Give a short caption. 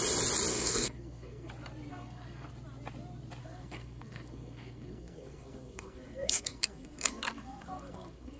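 Meat sizzling on a barbecue grill.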